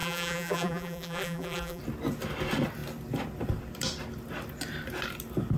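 Wooden spoon stirring thick sourdough starter in a glass mason jar: soft scraping with irregular light knocks and clicks of the wood against the glass.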